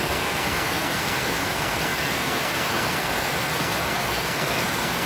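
Steady heavy rain falling, an even hiss.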